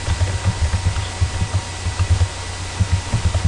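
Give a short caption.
Computer keyboard typing, the keystrokes coming through as runs of quick, dull low thumps with short pauses between them, over a steady faint electrical hum.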